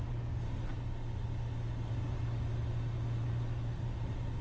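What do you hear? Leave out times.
Western Star truck's diesel engine droning steadily under way, heard from inside the cab.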